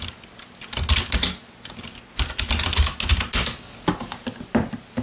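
Typing on a computer keyboard: short runs of keystrokes with pauses between them.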